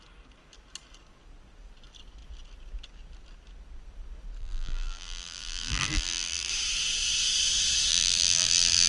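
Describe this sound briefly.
Zip-line trolley pulleys running along a steel cable: a loud hiss with a whine that rises in pitch as the rider speeds up and falls as he slows.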